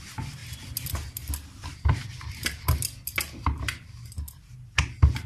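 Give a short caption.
Wooden rolling pin rolling paratha dough on a round wooden board.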